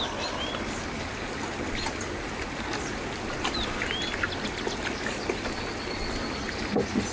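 Small birds chirping faintly, short rising and falling calls, over a steady outdoor hiss. Near the end a dull knock as a glass jar is set down on a wooden table, followed by a lighter knock.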